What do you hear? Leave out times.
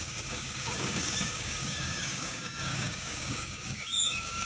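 Heavy vehicle's engine running as it creeps through stop-and-go traffic, a steady low rumble heard from inside the cab, with a few brief squeaks now and then.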